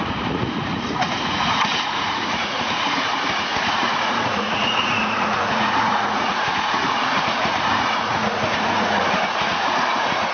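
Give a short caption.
NMBS AM80 'Break' electric multiple units, several sets coupled together, passing at speed: a steady rush of wheels on rails that grows as the train comes alongside.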